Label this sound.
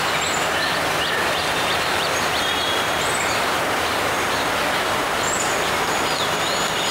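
ambience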